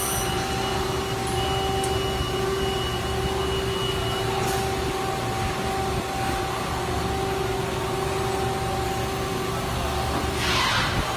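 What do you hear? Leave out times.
CNC turning-milling lathe running: a steady machine hum with two constant tones.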